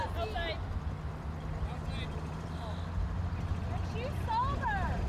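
Voices talking at the start and a loud, high exclamation about four and a half seconds in, over the steady low hum of a golf cart running as it drives off. The hum's pitch steps up about a second in.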